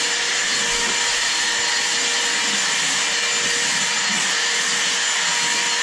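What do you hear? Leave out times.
Stick vacuum cleaner running steadily, a motor whine over a rush of air, with a few light knocks as it is pushed along.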